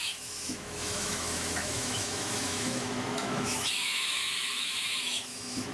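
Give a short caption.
Haas VF-3 CNC vertical machining center running a part program, its spindle cutting aluminum under coolant with a steady mix of machine noise.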